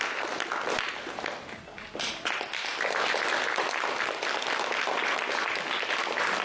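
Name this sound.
audience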